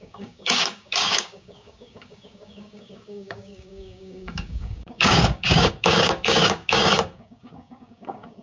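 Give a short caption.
Cordless impact driver hammering in short bursts, run in clusters as it undoes the bolts on an air compressor's pump and motor. Chickens cluck in the background.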